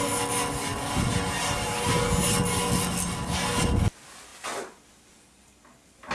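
Rough, rushing noise of wind on the microphone, cutting off abruptly about four seconds in to quiet room tone with two brief soft sounds.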